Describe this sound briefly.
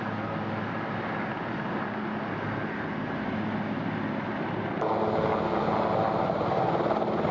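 Armée de l'air Super Puma twin-turbine helicopter hovering and manoeuvring low and close: steady rotor beat with turbine whine.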